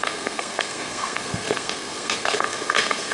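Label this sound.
clicks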